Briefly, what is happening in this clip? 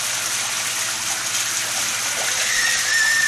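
Water trickling and splashing steadily as thin streams spill over a stacked-stone wall waterfall into a pond.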